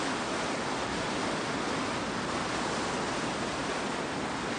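Steady rush of storm-driven surf: an even wash of noise with no single breaking wave standing out.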